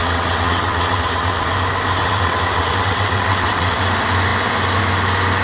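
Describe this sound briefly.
Diesel train going by.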